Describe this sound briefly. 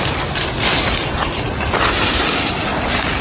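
Footsteps crunching through dry fallen leaves, with brush and undergrowth rustling against legs, in an irregular walking rhythm.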